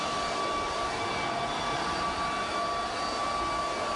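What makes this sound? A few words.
leaf blower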